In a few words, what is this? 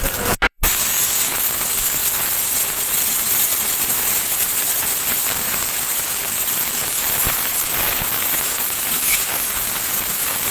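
welding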